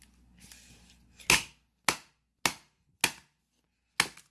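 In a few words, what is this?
hammer blows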